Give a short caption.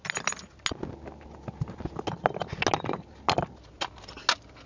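Stones knocking and clinking together as they are picked up, carried and set down, with footsteps on loose rocky ground: an irregular run of sharp clicks and knocks.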